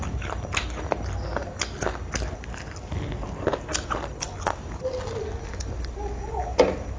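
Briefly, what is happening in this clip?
Crispy-coated fried chicken being bitten and chewed close to the microphone: irregular sharp crunches of the fried coating, with chewing between them.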